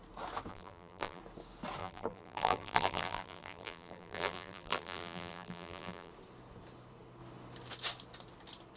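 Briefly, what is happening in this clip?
Trading-card pack wrappers crinkling and tearing open in the hands.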